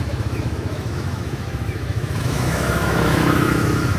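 Motorbike engines running close by in street traffic, with a steady low throb that grows louder about two and a half seconds in as one comes nearer.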